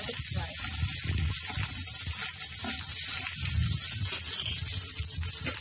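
Tempering of mustard seeds, dals, peanuts, cashews, chilies and curry leaves sizzling and crackling in hot oil in a non-stick kadai, stirred with a spatula after turmeric powder has gone in.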